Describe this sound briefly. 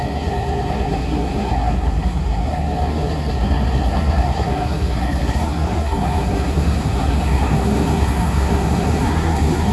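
Class 201 diesel locomotive's two-stroke V12 diesel engine running with a steady rumble and whine.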